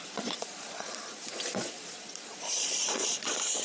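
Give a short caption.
Noodles being slurped and chewed with the mouth open close to the microphone: wet smacks and clicks.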